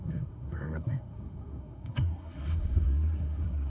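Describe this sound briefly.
1985 Oldsmobile Delta 88 cold start after months of sitting.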